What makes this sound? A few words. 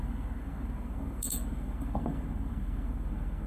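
computer mouse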